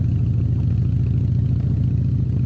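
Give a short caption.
2002 Harley-Davidson Softail Custom's V-twin engine running.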